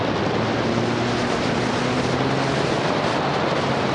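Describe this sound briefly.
Motorcycle riding at speed, with loud wind rush on the microphone over the engine.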